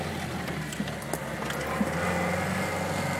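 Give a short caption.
Car engine running steadily as the car crawls over a rutted, muddy field track, heard from inside the cab.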